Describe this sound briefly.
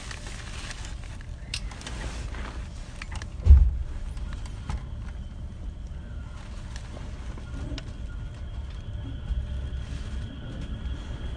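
Station platform noise beside a stopped express train.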